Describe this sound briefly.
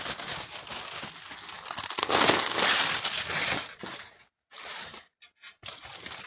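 Aluminium foil being crumpled and squeezed by hand into a shape.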